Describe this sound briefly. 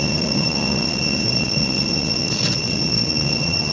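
Insects calling with a steady, unbroken high-pitched tone over a low background rumble, with a couple of faint clicks late on.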